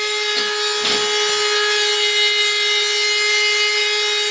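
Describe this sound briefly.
Dremel rotary tool running with a steady high whine while its bit grinds the metal corners of an airsoft gearbox shell's cylinder window, rounding them off (radiusing) so they will not crack.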